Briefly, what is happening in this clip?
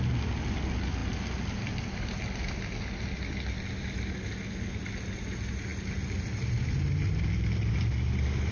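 Outdoor ambience.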